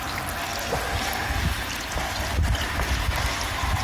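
Rainwater trickling from a PVC downspout onto washed gravel in a plastic debris-catch bowl and dripping through its holes into the water tank below: a steady light splashing. A few low thumps in the second half.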